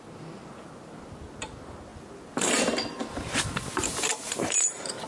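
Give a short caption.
Metal clicking and clinking of a spark plug spanner being worked loose on a lawnmower engine's tight spark plug.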